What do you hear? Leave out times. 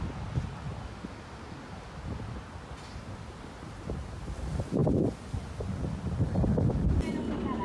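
Strong wind buffeting the microphone in a rough low rumble.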